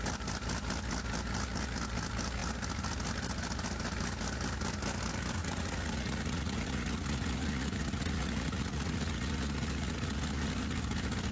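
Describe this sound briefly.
Rolls-Royce Merlin 25 V12 aero engine running steadily on its test stand.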